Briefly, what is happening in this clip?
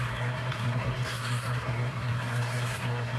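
Cooking sounds at a stove pot.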